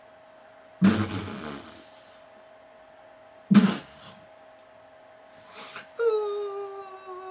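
A man's voice: short, sharp vocal bursts about one and three and a half seconds in, then a long moan that starts about six seconds in and slowly slides down in pitch.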